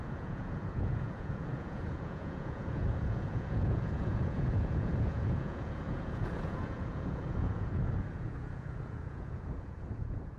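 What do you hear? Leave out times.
Riding noise from a Suzuki Raider 150 FI motorcycle underway: uneven wind rumble on the microphone, with the bike's single-cylinder engine running steadily beneath it.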